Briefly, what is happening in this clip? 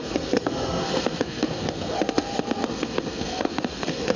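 Aerial fireworks going off.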